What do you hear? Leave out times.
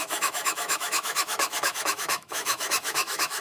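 Thin-bladed hand saw cutting across a wooden board in rapid back-and-forth strokes, in three long runs of sawing with short breaks between. The breaks hold a few isolated knocks.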